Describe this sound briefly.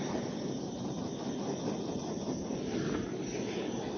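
Gas torch flame burning steadily, used to thaw a frozen brake valve on a trailer axle without burning its seals.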